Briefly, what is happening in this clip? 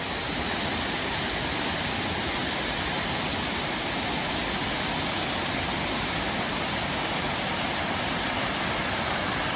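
Waterfall on the Duck River: a steady, loud rush of water pouring over rock ledges.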